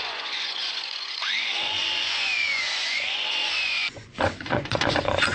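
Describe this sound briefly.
DeWalt angle grinder running a wire wheel against rusty steel on a sprocket and shaft, brushing off scaly rust; the motor's whine dips and rises as it is pressed into the work.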